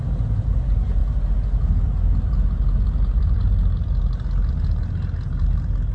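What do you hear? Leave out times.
Hot rod coupe's engine running at low speed as the car rolls slowly through a parking lot.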